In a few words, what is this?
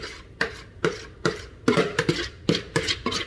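kitchen utensils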